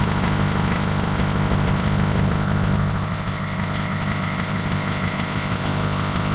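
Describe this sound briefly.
PACCAR 6.7-litre six-cylinder diesel engine idling steadily with the hood open.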